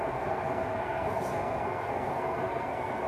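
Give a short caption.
Steady running noise of a BEML-built Mumbai Metro train moving between stations, heard from inside the car: an even rumble with a hum.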